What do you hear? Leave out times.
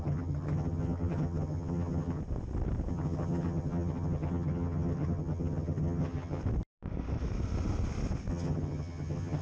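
Wind rushing over the microphone on a moving Yamaha XT1200 Super Tenere motorcycle, with the bike's engine running underneath. The noise is steady and heavy in the low end.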